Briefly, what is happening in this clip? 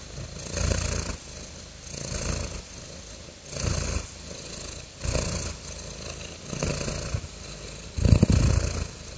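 Domestic cat purring steadily.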